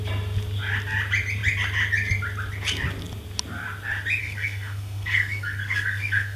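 A songbird singing: runs of quick chirping, warbling phrases, repeated with short pauses, over a steady low hum.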